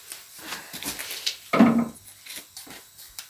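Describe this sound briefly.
Handling noise from a small plastic bottle of linseed oil: scattered light clicks and rubs as its cap is worked open.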